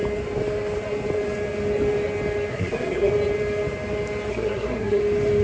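The SS Moyie's engine running steadily under way: a constant droning hum with two held tones, over a rough low rumble of wind and water noise.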